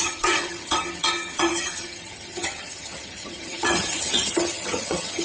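Chopped onions tipped from a steel plate into hot oil in a non-stick pan and stirred with a wooden spatula. A run of sharp knocks and scrapes comes in the first two seconds. About four seconds in, a steady sizzle starts as the onions begin to fry.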